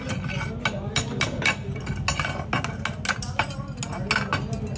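Small hand hammer striking hot metal held in tongs on an anvil: an irregular run of sharp metallic taps, about three a second, over a low steady hum.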